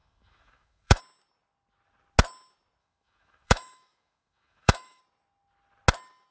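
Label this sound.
pistol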